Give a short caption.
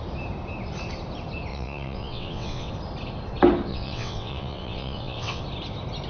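Gloved hands kneading dough in a glass bowl: soft handling and squishing noises with occasional knocks against the bowl, over a steady background hiss with a few faint bird chirps.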